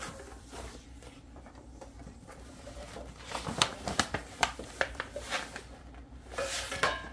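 Paper rustling and scattered light clicks and taps as a sheet of instructions and a small plastic photo printer are handled, starting about three and a half seconds in.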